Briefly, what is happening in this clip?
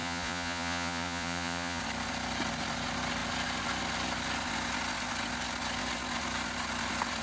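Walk-behind tractor engine running steadily, driving a homemade screw-cone log splitter as logs are pushed onto the turning cone.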